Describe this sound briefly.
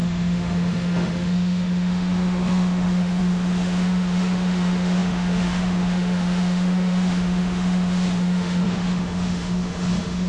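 Jet ski engine running steadily at an unchanging pitch, with wind rumbling on the microphone and water rushing underneath.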